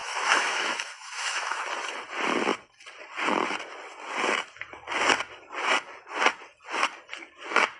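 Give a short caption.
Powder-coated shaved ice being bitten and chewed close to the microphone: a dense run of crunching.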